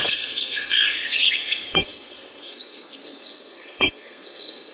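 Birds chirping with a brief rush of noise at the start. The chirping fades after about a second and a half. Two single short, sharp notes follow about two seconds apart, the first notes of a keyboard tune.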